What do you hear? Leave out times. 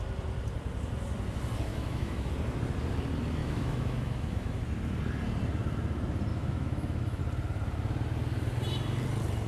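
Motorcycle riding through traffic: a steady engine and wind rumble on the rider's own microphone.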